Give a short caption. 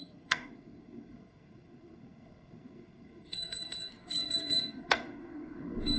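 Handheld Diamond Selector II thermal diamond tester beeping as its probe is pressed against a white stone.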